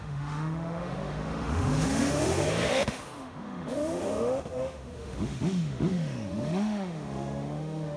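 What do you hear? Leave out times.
Several performance cars accelerate away one after another, their engines revving hard, the pitch climbing and dropping again and again through gear changes and throttle blips. Tyres squeal during burnouts at several points.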